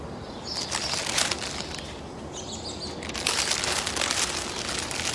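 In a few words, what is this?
plastic bag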